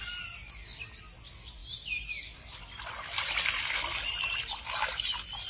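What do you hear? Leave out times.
Small birds chirping throughout, with water sloshing and splashing as legs wade through shallow water and a fishing net is dragged.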